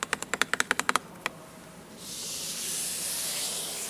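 Small clip-on microphone being handled: a quick run of about a dozen sharp clicks over the first second and a half, then a steady rustling hiss from about two seconds in.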